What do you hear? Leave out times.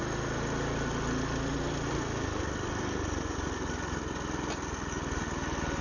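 Small single-cylinder go-kart engine, driving through a torque converter, runs steadily as the kart slows down from speed.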